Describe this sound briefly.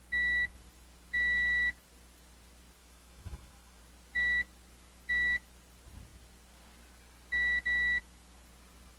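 Multimeter continuity beeper sounding in short beeps of one steady high tone, about nineteen at irregular intervals, some longer than others, as the probe is touched pin by pin along a graphics card's PCIe edge connector. Each beep marks a pin that reads as connected while the lines are checked for an open, dead one.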